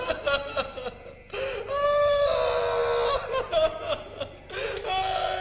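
A man wailing in several drawn-out, sobbing cries.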